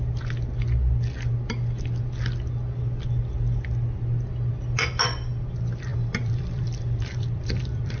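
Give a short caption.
A metal fork and spoon scraping and clinking against a glass bowl while stirring a wet, mayonnaise-dressed chicken salad.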